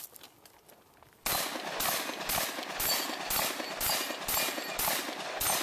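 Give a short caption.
Shotgun fired in quick succession.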